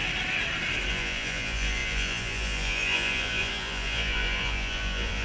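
Steady, low background noise of an outdoor kart race, with no distinct events: the general din around the track as small electric karts run past.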